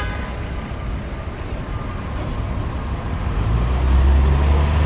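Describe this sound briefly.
City street traffic noise.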